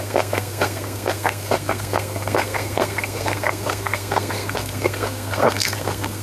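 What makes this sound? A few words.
chewing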